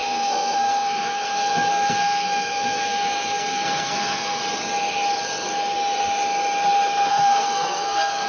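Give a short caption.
Handheld electric air blower (air duster) running steadily, blowing dust out of a 3D printer's enclosure: a rush of air over a thin motor whine.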